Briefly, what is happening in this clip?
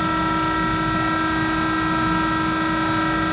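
Monarch 10EE lathe running: a steady machine whine of several fixed tones over a low hum.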